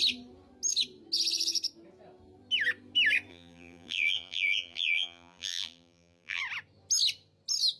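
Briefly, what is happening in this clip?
Oriental magpie-robin (Copsychus saularis) singing.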